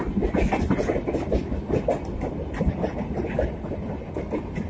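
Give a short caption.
Humsafar Express LHB passenger coaches rolling past, their wheels clattering over the rail joints in a run of irregular clicks over a continuous low rumble.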